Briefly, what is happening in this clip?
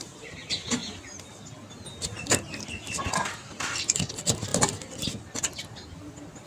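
A knife cutting and scraping fish pieces held against a brick, in irregular clicks, scrapes and knocks.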